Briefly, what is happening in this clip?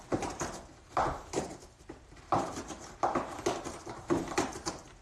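A cat scratching and treading on a carpeted cat tower.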